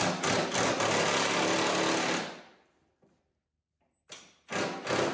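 Milwaukee M12 3/8-inch stubby impact wrench hammering: a few quick bursts, then a steady run of about a second and a half, and two more short bursts near the end. It is working loose a corroded bolt on a snowblower's skid shoe.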